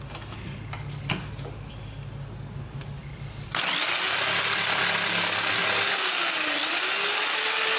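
Power tool cutting wood, most likely the notch in a 2x4. It starts loud and sudden about three and a half seconds in, after a faint low hum and a few light clicks. Its whine dips in pitch under load partway through, recovers, and begins to fall near the end.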